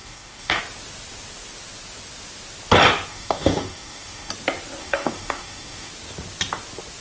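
Hammer knocks and lighter taps on tacks being driven through boot-vamp leather into a wooden crimping board. The loudest knock comes about two and a half seconds in, followed by a quick run of lighter taps.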